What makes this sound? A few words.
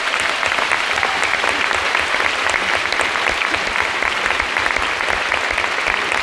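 applause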